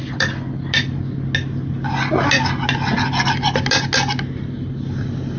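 Metal spoons clinking and scraping against ceramic plates while eating, a few sharp clinks spread out, the loudest about three and a half seconds in.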